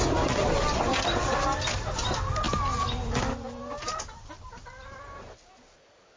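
Chickens clucking in a farmyard, with short sharp clicks among the calls; the sound fades away and is gone about four and a half seconds in, leaving near silence.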